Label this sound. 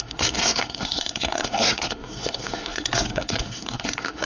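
card pack wrapper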